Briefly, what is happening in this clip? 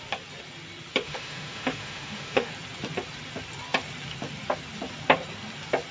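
Chopped onions frying in hot oil in a frying pan.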